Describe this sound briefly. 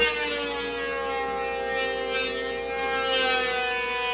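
Benchtop thickness planer running with a steady hum.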